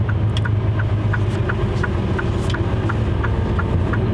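Mercedes-Benz Actros truck's diesel engine running steadily at low speed, heard inside the cab, with a light ticking repeating about three times a second over it.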